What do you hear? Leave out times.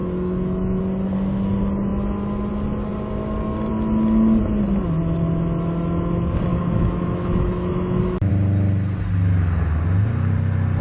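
BMW 318is four-cylinder engine pulling at speed, its pitch climbing slowly.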